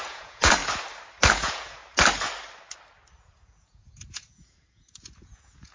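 Three shots from a Ruger LCP II Lite Rack .22 LR pistol, about three-quarters of a second apart, each with a short echo. The shooting then stops, with only a couple of faint clicks: a stoppage the shooter links to light primer strikes with this ammo.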